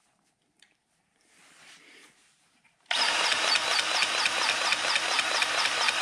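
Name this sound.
grease gun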